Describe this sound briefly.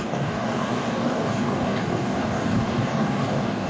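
JCB backhoe loaders' diesel engines running steadily while the backhoe arm digs soil and rock.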